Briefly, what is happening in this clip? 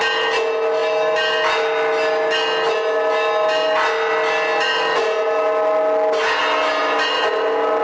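Church bells of the Church of the Holy Sepulchre ringing in a continuous peal, with many strikes overlapping over steady, lingering bell tones.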